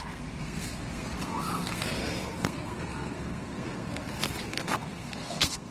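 Outdoor residential street ambience with faint distant voices, broken by several short, sharp clicks, the loudest near the end.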